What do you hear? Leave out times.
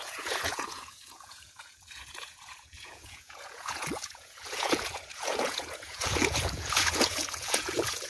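Footsteps wading through shallow water, splashing and sloshing with each step, with a few heavier low rumbles along the way.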